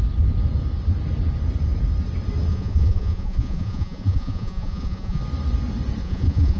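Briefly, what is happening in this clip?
Outdoor city-street ambience: a steady low rumble that rises and falls, with a faint, thin high whine held throughout.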